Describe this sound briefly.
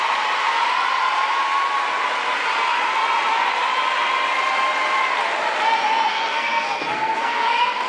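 Arena audience applauding and cheering steadily, with a long held tone wavering near one pitch over the clapping.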